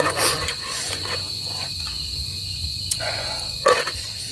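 Crickets chirping steadily. Stacked stainless steel bowls give a sharp clink right at the start and another about four seconds in, with a brief shuffle just before the second one.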